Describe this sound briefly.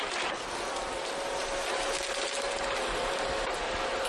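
Excavator-mounted hydraulic stump splitter crushing a tree stump.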